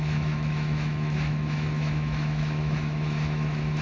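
Outboard motor of a small open boat running steadily at cruising speed, a constant engine hum, with water rushing past the hull.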